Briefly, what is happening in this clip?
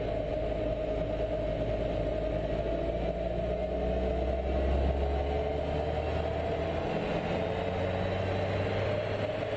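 Opel Corsa D 1.4 turbo four-cylinder petrol engine running under load on a roller dynamometer, its pitch climbing slowly and steadily as the revs rise through a long power run.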